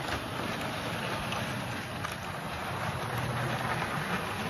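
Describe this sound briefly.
Model railway prairie tank locomotive running along the track hauling coaches: steady hum of the small electric motor and rattle of the wheels on the rails.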